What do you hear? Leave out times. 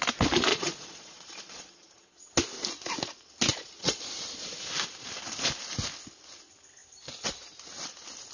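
Dry fallen bamboo leaves and twigs crackling and rustling under footsteps and handling.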